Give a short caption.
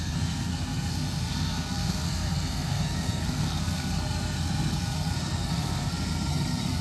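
Massey Ferguson combine running as it harvests.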